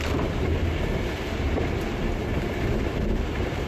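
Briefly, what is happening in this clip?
Car driving on a rain-soaked street, heard from inside the cabin: a steady low road and engine rumble with wet-tyre hiss and rain on the windshield.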